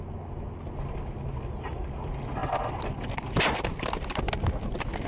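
Car's engine and road noise heard from inside at speed, then, a little past halfway, a loud crash: a heavy impact followed by a quick run of sharp knocks and crunches as the car leaves the road and tumbles.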